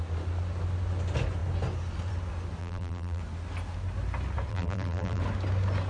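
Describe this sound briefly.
Heavy diesel engines of a tipping dump truck and a bulldozer running steadily with a low hum, with scattered sharp clacks of rock tumbling off the raised truck bed.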